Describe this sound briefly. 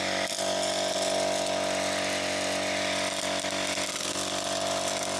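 Brush cutter's small engine running at a steady speed while its nylon string cuts grass, with a few light ticks.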